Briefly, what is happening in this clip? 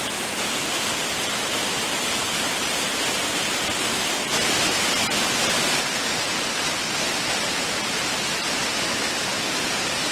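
Rushing floodwater, a steady, loud rush with no pauses.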